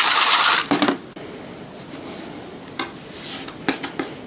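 Rice grains running through a paper rain stick, a cardboard tube with a folded paper spiral inside, for just under a second as it is tipped. A few light knocks of the cardboard tubes being handled follow.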